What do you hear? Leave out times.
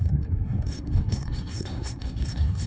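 Hand ratchet clicking as a 3/16 socket backs off the small terminal nuts on the wires of a Detroit Series 60 unit injector. Two long runs of rapid clicks come with a short pause between them.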